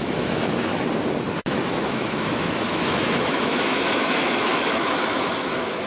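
Trenitalia electric locomotive passing close at speed: a steady rush of wheel, rail and air noise. It cuts out for an instant about one and a half seconds in and fades near the end as the train clears.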